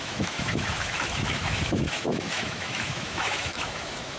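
Shallow muddy water splashing and sloshing as someone wades and gropes by hand among water hyacinth. It comes in irregular splashes, the loudest two about two seconds in.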